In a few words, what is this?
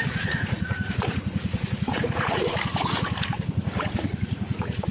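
boat engine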